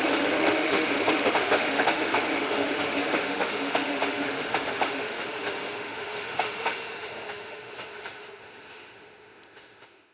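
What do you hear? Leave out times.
Electric-hauled passenger train rolling past, its coach wheels clattering steadily over the rail joints.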